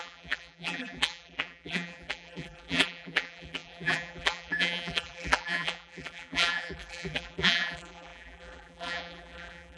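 Quick, uneven footfalls on a carpeted floor from running in place with high knees, with heavy breathing and grunts from the exercising men.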